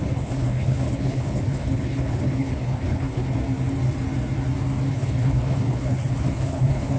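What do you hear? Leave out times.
A steady low mechanical hum, like a motor running, holding one even pitch throughout.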